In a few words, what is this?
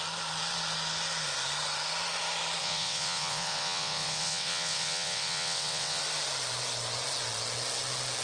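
pulling tractor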